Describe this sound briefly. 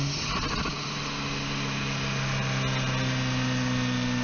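Volvo 240 Turbo's turbocharged four-cylinder engine heard through the intake from the engine bay while driving: a steady cruise note.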